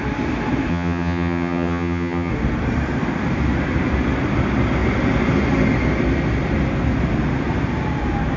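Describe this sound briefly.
Cologne KVB light-rail trains running through an underground station: a steady low rumble of steel wheels on rail.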